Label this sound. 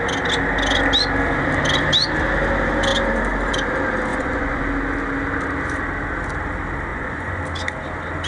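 finch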